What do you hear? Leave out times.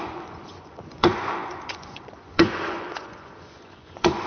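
Plastic felling wedges in the back cut of a spruce being driven with a long-handled hammer.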